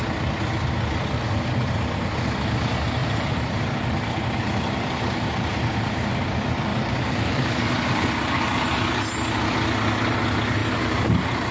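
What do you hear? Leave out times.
The Detroit diesel engine of a 2021 Freightliner/Toyne fire-rescue truck idling steadily, with an occasional light click.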